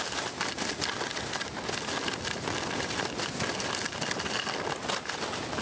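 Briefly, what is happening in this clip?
Skis running and scraping over packed snow during a downhill run: a continuous loud, crackling hiss.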